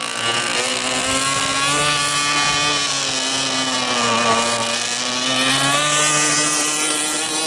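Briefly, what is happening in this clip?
Radio-controlled F1 racing boat with twin stock Zenoah G260 two-stroke engines and a 1-inch pipe, running at speed. The engine note rises and falls again and again as the boat circles and changes throttle.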